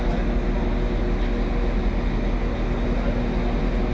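Passenger train standing at a station platform and idling: a steady hum with a few held low tones.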